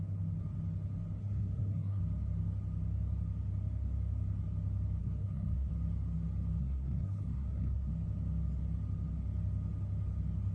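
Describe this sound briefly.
Passenger ferry's engines running at steady cruising speed, heard from inside the cabin: a loud, even low drone with a constant hum above it.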